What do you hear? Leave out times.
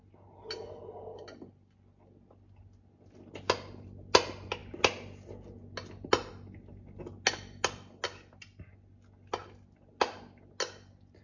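Metal spoon clinking and scraping against a ceramic bowl.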